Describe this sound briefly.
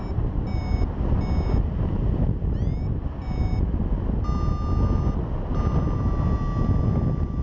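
Paragliding variometer beeping in quick, short rising chirps, the sound it makes when the glider is climbing.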